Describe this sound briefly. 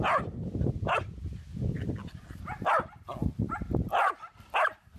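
Swedish Vallhund barking while herding sheep.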